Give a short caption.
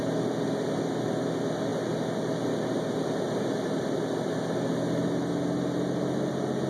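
Cessna 206's piston engine and propeller running steadily in flight, heard from inside the cabin.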